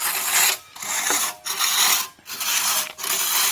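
Two-man crosscut saw rasping back and forth through a felled log, in an even rhythm of strokes a little under a second long with a brief pause at each change of direction.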